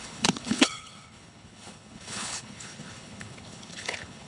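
Stainless steel percolator coffee pot being handled: two sharp metal clicks and a clink that rings briefly about a second in, then a short hiss and a few light clicks.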